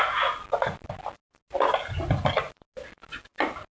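Soaked rice being tipped out of a steel bowl, the wet grains sliding and scraping against the metal. The sound comes in three short spells with dead-silent gaps between them.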